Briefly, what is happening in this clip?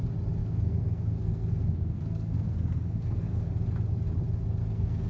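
A fishing boat's engine running steadily under way, a deep, even drone.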